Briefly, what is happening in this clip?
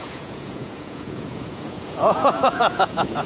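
Wind buffeting the microphone over waves washing against the jetty rocks.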